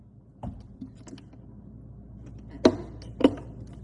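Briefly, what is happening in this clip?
Short knocks and clicks of jars and plastic food containers being handled on a fridge shelf.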